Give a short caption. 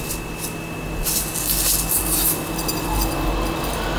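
Black sesame seeds shaken from a plastic shaker bottle into a metal spoon, a soft hissing patter in short bursts.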